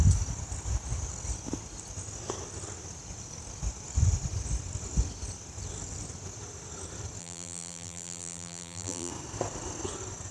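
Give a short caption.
Crickets in the field trilling steadily, a continuous high chorus.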